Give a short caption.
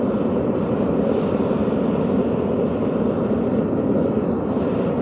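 Gas-fired melting furnace's burner running with a steady loud rush. The fuel tank is running low.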